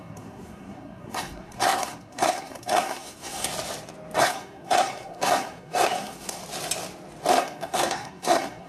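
Freshly fried potato fries being tossed and shaken in a steel bowl to coat them with chaat masala. They rattle against the metal in a steady rhythm of about two shakes a second, starting about a second in.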